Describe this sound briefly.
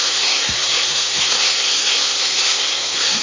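Minced pork and bamboo shoots sizzling steadily in an iron wok while being stir-fried with chopsticks.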